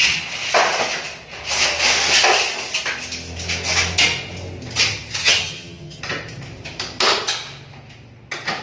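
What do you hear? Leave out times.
Clattering and knocking of a window blind's headrail and mounting brackets being handled and fitted overhead: many sharp knocks.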